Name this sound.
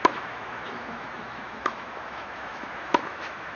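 tennis racket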